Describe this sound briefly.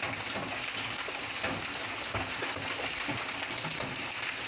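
Golf-ball-sized hail and heavy rain pelting down: a dense, steady clatter of countless hailstone impacts.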